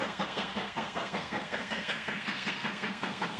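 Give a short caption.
GWR Manor class 4-6-0 two-cylinder steam locomotive working under steam, its exhaust beating in a rapid, steady rhythm with hiss.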